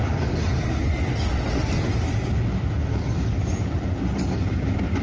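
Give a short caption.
Cars of an intermodal freight train rolling past, with a steady, loud rumble of wheels on rail. A faint high wheel squeal runs under it, with a few brief high squeaks.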